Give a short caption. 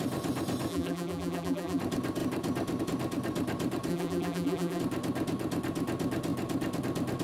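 CNY portable embroidery machine stitching out a design, its needle mechanism running in a rapid, even clatter of stitches.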